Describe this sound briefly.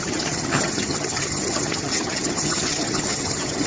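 Pot of red lentils boiling hard on a gas burner, a loud, steady bubbling and frothing.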